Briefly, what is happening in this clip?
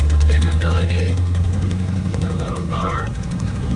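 Batman Tumbler replica's engine pulling away in drive, heard from inside the cabin.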